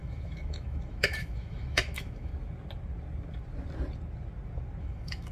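A metal fork clicking against a ceramic dinner plate while picking up food: a few sharp, separate clinks over a steady low hum.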